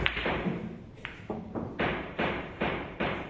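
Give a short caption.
Boccette billiard balls thrown by hand, knocking against each other and the table cushions: a string of sharp knocks.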